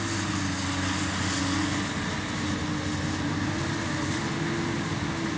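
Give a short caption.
Komatsu PC200 hydraulic excavator's diesel engine running steadily under working load. Its pitch steps up and down slightly as the machine digs and swings.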